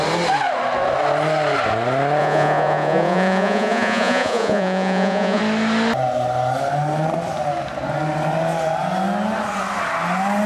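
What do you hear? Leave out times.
Rally car engines revving hard, their pitch climbing and dropping back again and again through gear changes as the cars accelerate past, with tyre squeal from cars sliding. Several separate passes follow one another, the sound switching abruptly between them.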